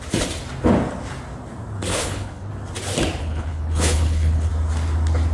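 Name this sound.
breath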